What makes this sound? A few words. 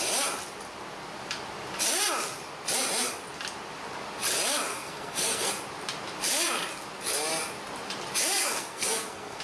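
air tool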